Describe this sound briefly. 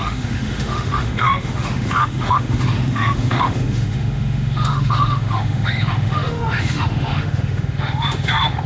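People talking, with a steady low rumble of a vehicle engine running underneath.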